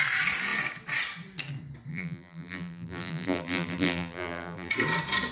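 Pencil scratching on a concrete screed floor along the edge of a spirit level, drawing a marking line in a series of short strokes.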